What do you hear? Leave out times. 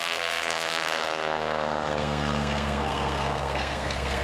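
Vintage radial-engined propeller aircraft making display passes, their engine drone swelling and fading.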